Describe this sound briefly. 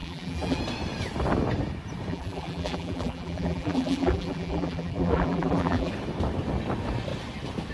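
Passenger train coaches rolling past close by, their wheels clattering over the rail joints in a steady run of knocks.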